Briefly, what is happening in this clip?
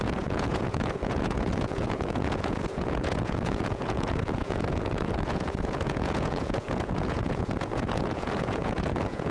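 Motorboat running at speed: engine, hull on the water and wind buffeting the microphone merge into one loud, steady rush.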